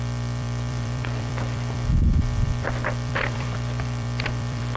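Steady electrical mains hum from the sound system, with a low thump about two seconds in, then a few soft clicks and paper rustles as pages are handled at the pulpit.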